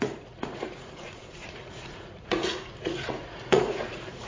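Metal spoon stirring thick cooked split peas in a stainless steel pot, working in a lump of butter, with a few scrapes and clinks against the pot's sides.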